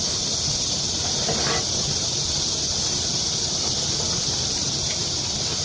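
A steady high hiss, with one light knock about one and a half seconds in from parts being handled on a partly assembled Honda GX35 engine.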